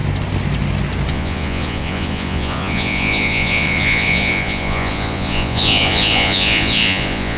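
Birds calling outdoors: a run of chirps about two and a half seconds in, then a louder call repeated several times a little past the middle, over a steady low hum that fades out about two seconds in.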